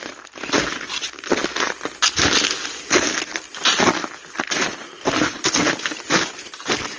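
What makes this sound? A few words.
footsteps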